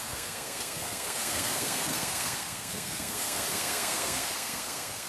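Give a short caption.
Choppy sea waves washing against concrete blocks at the water's edge, with wind buffeting the microphone.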